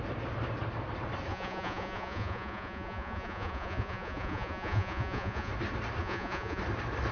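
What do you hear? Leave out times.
LV-class steam locomotive running slowly with a steady rumble and hiss of steam.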